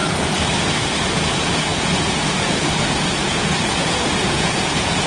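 Small woodland brook pouring over a low cascade: a steady rush of running water.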